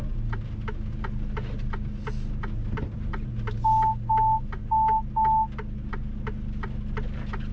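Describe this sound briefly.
Mercedes-Benz truck driving, with a steady low engine and road rumble.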